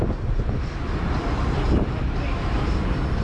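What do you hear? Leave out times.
Road noise from inside a moving car: a steady low rumble of engine and tyres with a hiss of wind and passing traffic.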